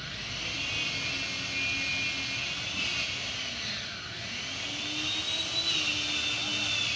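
Chainsaw running while cutting into a tree trunk; its motor pitch wavers with the load, dipping about three and a half seconds in and climbing back up.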